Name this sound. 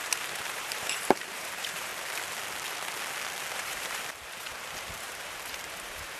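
rain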